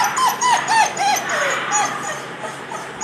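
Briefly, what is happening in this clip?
Cane Corso puppy whimpering.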